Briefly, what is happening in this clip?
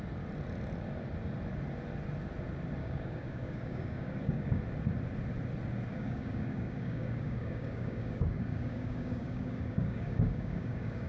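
Distant fireworks.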